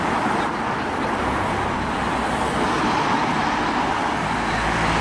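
Road traffic: cars driving past on a suburban road, a steady noise of tyres and engines. The low rumble grows near the end as a car comes closer.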